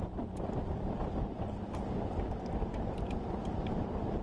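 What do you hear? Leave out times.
Motorcycle riding at speed on a racetrack, with heavy wind rushing over the bike-mounted microphone.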